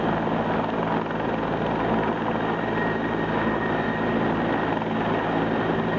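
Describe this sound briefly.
Bell 412 helicopter running on the ground with its rotors turning: steady rotor and turbine noise from its Pratt & Whitney PT6T twin turboshaft engines.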